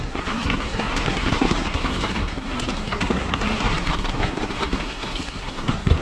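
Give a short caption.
Mountain bike rolling down a wet, rocky dirt trail: a continuous rumble of knobby tyres over dirt and rock, with frequent clicks and knocks as the bike rattles over roots and stones.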